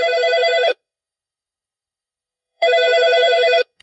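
Telephone ringing twice, signalling an incoming call. Each ring is a warbling tone about a second long, and the rings are nearly two seconds apart.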